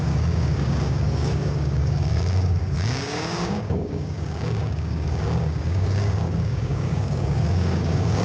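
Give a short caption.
Full-size demolition derby car's engine running hard and revving up and down, heard close up from the hood.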